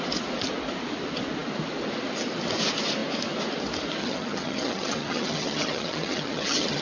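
Weeds pulled up by hand from dry garden soil: leaves rustling and roots tearing free, with scattered small crackles and snaps over a steady background hiss, the sharpest crackle late on.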